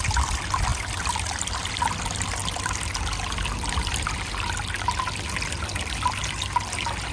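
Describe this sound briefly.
Water spilling over a stacked-rock cascade and trickling steadily into a whisky-barrel pond.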